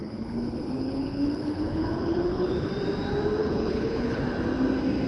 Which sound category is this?
Soundscapes > Urban